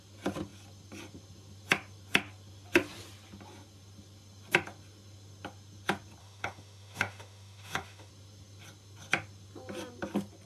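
Kitchen knife slicing a peeled broccoli stalk on a wooden surface: sharp knocks as the blade goes through the soft stem and meets the wood, about one a second at an uneven pace.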